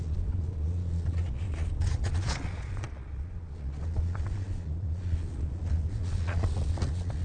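Steady low rumble of background room noise, with a few soft clicks and rustles of paper being handled.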